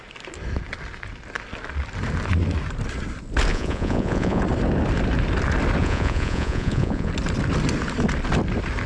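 Mountain bike riding down a dirt trail: tyres rolling over dirt and stones with many small clicks and rattles, under heavy wind rumble on the microphone. A sharp thump comes about three and a half seconds in, and the rumble is louder after it.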